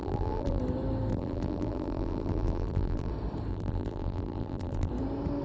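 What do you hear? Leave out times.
Mercedes-Benz OC500LE bus running: a low engine rumble with a drivetrain whine that rises and falls in pitch several times as the bus speeds up and eases off, and light rattling clicks throughout.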